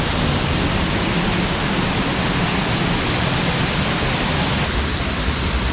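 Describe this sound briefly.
Sgwd yr Eira waterfall: a steady rush of falling water.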